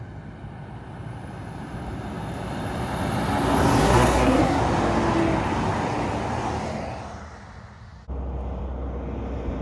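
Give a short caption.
Heavy trucks and road trains passing close by on a highway one after another, each engine swelling loud as it goes past, with tyre and wind rush. Three pass.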